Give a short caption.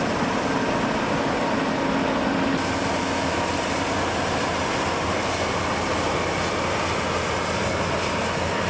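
New Holland CR8.80 combine harvester running close by while harvesting grain: its engine and threshing machinery with the rear straw chopper spreading chaff, a loud, steady, dense machine noise.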